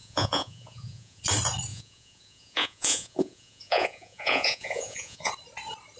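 Small objects handled on a hard tabletop: a string of light clicks, taps and brief rustles, with the sharpest click about two and a half seconds in. Near the end a plastic bottle cap is screwed on.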